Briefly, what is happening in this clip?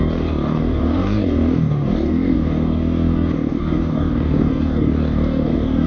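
A 2008 Honda CRF450R dirt bike's single-cylinder four-stroke engine running under load on a snowy trail, its note rising and falling with the throttle.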